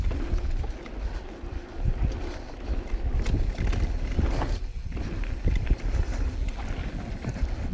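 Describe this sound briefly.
Wind buffeting the camera microphone over the rumble of a Yeti SB6c mountain bike rolling down a dirt singletrack, with a constant scatter of clicks and rattles from the tyres and bike over the rough ground.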